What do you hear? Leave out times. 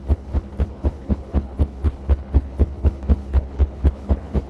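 Eurocopter EC135 helicopter hovering close by: its main rotor beats in an even, steady rhythm over the constant hum of its turbines and rotors.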